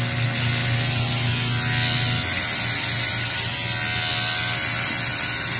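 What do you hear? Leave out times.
Corded electric hair clipper buzzing steadily as it shaves a head down close to the scalp.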